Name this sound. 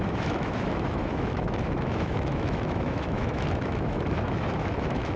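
motorcycle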